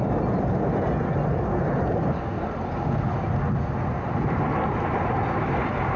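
Jet noise from the Blue Angels' F/A-18 Super Hornets flying over: a steady rumble with no distinct tones, growing brighter about four and a half seconds in as the jets come nearer.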